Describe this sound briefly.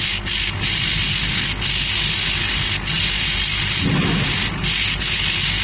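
CO2 laser engraver working on a glass bottle turned on a rotary attachment.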